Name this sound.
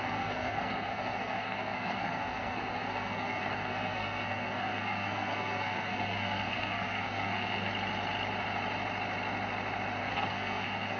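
diesel engine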